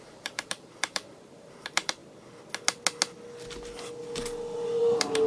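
Small sharp clicks in quick groups of two or three from hands turning and handling two dial indicators to zero them. A faint steady hum comes up over the last couple of seconds.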